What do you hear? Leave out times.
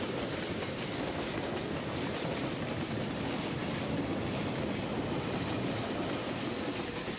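Long freight train of tank cars, boxcars and open wagons rolling past close by.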